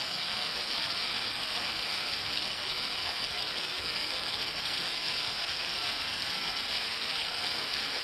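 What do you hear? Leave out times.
Water churning in an ultrasonic tank under ultrasonic power, making a steady hiss.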